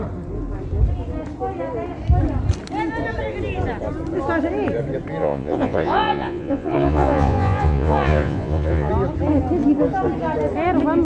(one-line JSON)
{"title": "Largo Feira, Portugal - Feira de Vale de Açores", "date": "2021-08-05 07:09:00", "description": "Percorremos a feira de Vale de Açores e ouvem-se sons: a música, as conversas e tudo misturado num burburinho.", "latitude": "40.39", "longitude": "-8.24", "altitude": "113", "timezone": "Europe/Lisbon"}